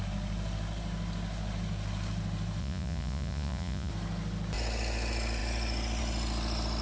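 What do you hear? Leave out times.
JCB wheel loader's diesel engine running steadily under work while its weed brush attachment sweeps the ground.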